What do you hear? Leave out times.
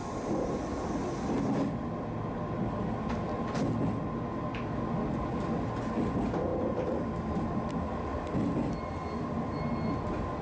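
JR 185 series electric train heard from its driver's cab as it runs slowly into its terminal platform: steady wheel-on-rail running noise with clicks over the rail joints.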